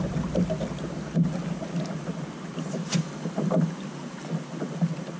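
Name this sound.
wind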